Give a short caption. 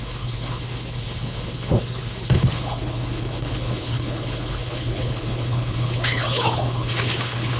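Kitchen cooking sounds: a steady hiss over a low hum, broken by clinks and knocks of a spoon and pots.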